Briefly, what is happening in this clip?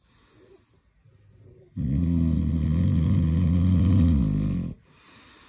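English bulldog snoring in its sleep.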